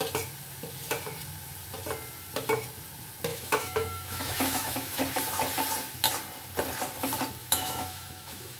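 A metal spatula stirring and scraping minced meat and spiced potato paste around a metal wok as it fries, with a low sizzle and repeated short knocks of the spatula against the pan.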